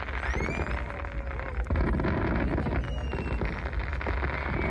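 Aerial fireworks bursting and crackling in a steady rumble. A heavier, louder volley comes in suddenly about two seconds in and another near the end, with a few rising whistles early on.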